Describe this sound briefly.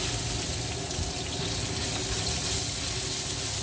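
Food being stir-fried in a hot wok: a steady sizzle with many sharp clacks and scrapes of a metal spatula against the pan.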